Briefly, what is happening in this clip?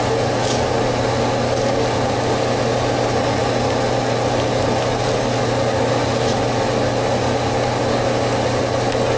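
A steady machine hum with a rushing noise that does not change, and a few faint clicks.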